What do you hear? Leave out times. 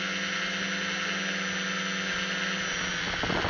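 Electric motors and propellers of a multirotor drone heard from a camera on the craft itself: a steady high whine made of many held tones.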